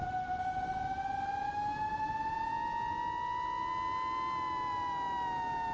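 FPV drone's motors whining, one high pitch with overtones that rises slowly for about four seconds and then eases back down, over low rushing noise.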